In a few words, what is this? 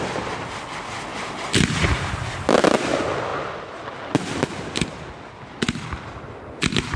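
fireworks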